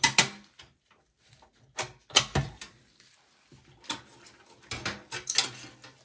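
A series of sharp metallic clicks and knocks as a desktop PC's power supply is released from its retaining clip with a flat-head screwdriver, slid along the steel chassis and lifted out.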